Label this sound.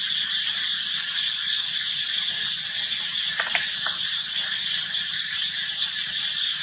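hiss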